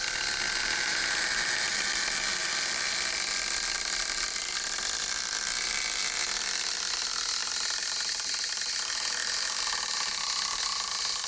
Ulupınar Mahallesi, Çıralı Yolu, Kemer/Antalya, Turkey - Creaky door
Aylak Yaşam Camp, creaky door sound resembling a cicada
28 July, 12:23